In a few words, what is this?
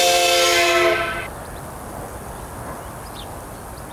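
passenger train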